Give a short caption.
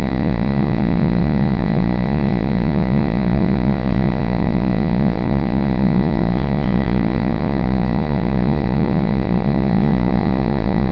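Boeing 737-800's CFM56 turbofan engines running steadily at taxi idle: a constant low hum with a thin, steady high whine.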